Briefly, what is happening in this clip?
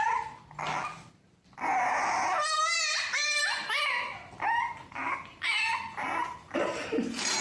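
A puppy whining and yipping in a string of high-pitched cries.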